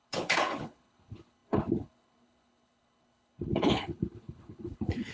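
Handling noise from a handheld microphone: a short knock about half a second in, a sharper one about one and a half seconds in, and a longer stretch of rubbing and knocking from about three and a half seconds in, over a faint steady hum.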